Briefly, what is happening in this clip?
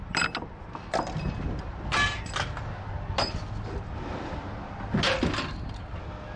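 Pieces of scrap metal clanking and knocking as they are handled and set down. There are a dozen or so separate strikes, a few with a short metallic ring, over a low steady rumble.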